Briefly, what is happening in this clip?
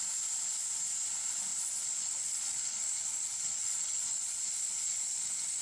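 0-6-0 tank steam locomotive hissing loudly and steadily as steam blows off, with a brief whistle note just after the hiss starts.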